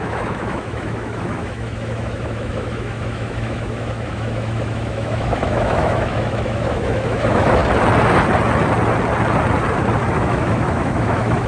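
Motorboat engine running steadily underway, a low even hum, under a rushing noise that grows louder about five and a half to seven and a half seconds in.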